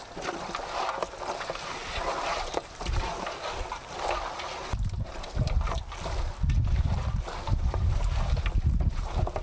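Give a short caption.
A hand mixing raw goat meat with spice paste in a large aluminium pot: wet, squelching mixing noise.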